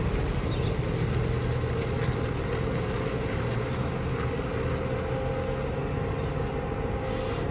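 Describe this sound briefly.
Garbage truck's diesel engine running steadily as it manoeuvres.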